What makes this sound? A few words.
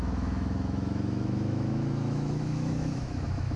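motorcycle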